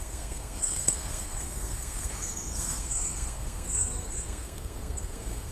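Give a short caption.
Woodland ambience: small birds giving brief, very high-pitched chirps a few times, over a faint steady high tone and a low rumble.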